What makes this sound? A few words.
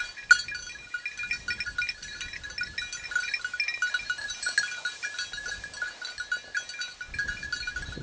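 dog bell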